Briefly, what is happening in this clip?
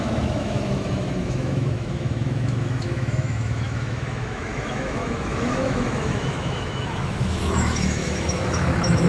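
Road traffic passing on a main road, heard as a steady rumble of engines and tyres.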